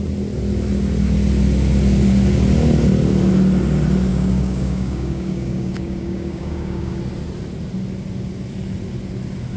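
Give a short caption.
Street traffic.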